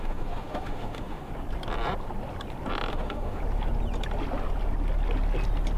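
Wind buffeting the microphone on open water, a steady low rumble over the rush of small waves against the boat, with scattered light clicks from the spinning reel and rod being worked.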